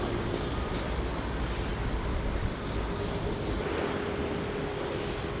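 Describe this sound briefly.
Jet airliners landing one after another.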